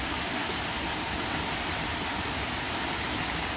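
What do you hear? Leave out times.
Small waterfall cascading over stone ledges into a shallow pool: a steady rush of falling and splashing water.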